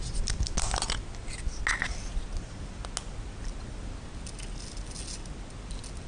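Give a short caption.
Scattered clicks and taps of small plastic makeup containers being handled, opened and twisted, with pink glitter being shaken onto clear slime.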